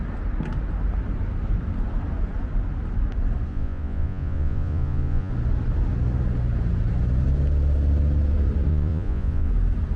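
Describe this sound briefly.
Busy road traffic with a steady low rumble.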